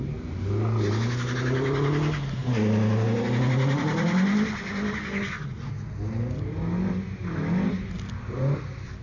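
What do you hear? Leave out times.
A car engine revving up and dropping back again and again as it is driven hard through a tight cone course.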